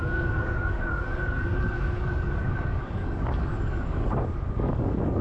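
Electric bike's hub motor whining with a steady, slightly wavering pitch that fades out about two and a half seconds in. Heavy wind buffeting on the microphone and tyre rumble on gravel run under it, with a couple of small knocks from the track.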